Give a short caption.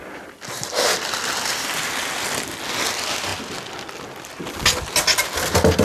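Clear plastic wrapping being pulled off a portable fridge/freezer and crinkling.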